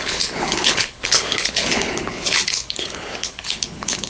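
Handling noise: a quick, irregular run of small clicks and rustles, like plastic being fumbled and buttons pressed while trying to power up a small TV with its remote.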